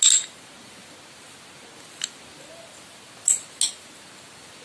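A metal spoon clinking against a small ceramic bowl while desiccated coconut is scooped out. There is a sharp double clink near the start, a faint tick about two seconds in, and two more clinks about three and a half seconds in.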